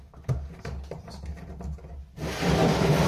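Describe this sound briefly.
A drain pan dragged and scraped across the garage floor to sit under the car, in two long rough scraping stretches.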